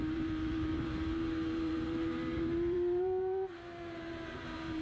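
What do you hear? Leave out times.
2007 Yamaha R6's inline-four engine heard onboard at race speed, its pitch climbing under acceleration and falling again as the throttle is eased, several times over.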